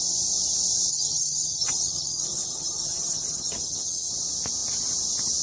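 A swarm of cicadas calling in the trees: a steady, high-pitched shrill drone of many insects together, swelling slightly about half a second in and again near the end.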